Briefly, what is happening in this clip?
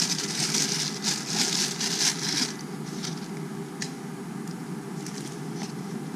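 Camera packaging being handled.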